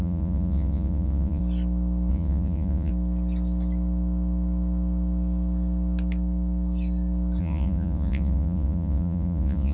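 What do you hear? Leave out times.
Steady electrical hum: a low, unchanging buzz with a stack of even overtones, with a few faint scattered clicks.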